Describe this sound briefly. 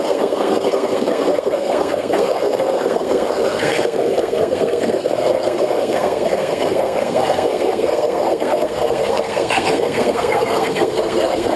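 CNC plasma torch cutting 3/8-inch hot-rolled steel plate: a loud, steady hiss and hum of the cutting arc, with a few brief clicks.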